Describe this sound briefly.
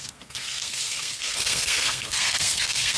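Water being poured out and splashing onto bare dirt, in several stretches of hissing splash with short breaks between them.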